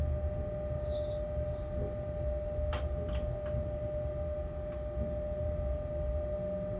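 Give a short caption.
Freight locomotive cab while running.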